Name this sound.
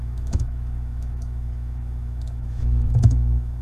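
computer keyboard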